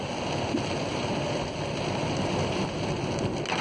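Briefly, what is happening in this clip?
Road noise inside a car's cabin on a wet road: a steady rumble and hiss from the engine and tyres.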